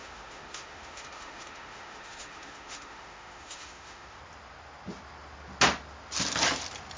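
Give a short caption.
Scattered small metal clicks and clinks as a snap ring is worked into its groove inside an automatic transaxle's clutch drum with hand tools.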